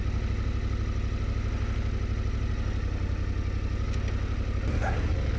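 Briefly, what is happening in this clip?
Adventure motorcycle engine running at low revs while the bike is ridden slowly through soft sand.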